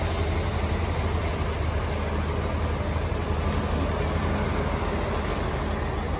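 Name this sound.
fire truck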